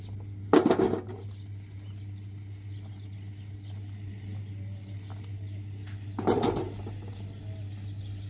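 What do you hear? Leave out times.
Stones dropped by hand into a wheelbarrow.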